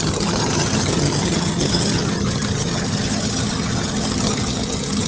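Drag-race cars' big-inch V8 engines idling in the staging lanes, a loud, steady rumble that holds an even pitch.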